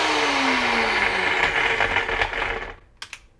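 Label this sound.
blender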